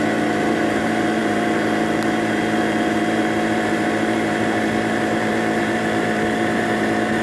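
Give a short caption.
A Honda Giorno 49cc scooter's four-stroke single-cylinder engine running at a steady cruising speed, an even hum that holds one pitch throughout.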